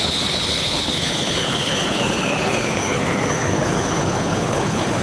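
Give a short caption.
Tenoning machine for 45° door-frame joints.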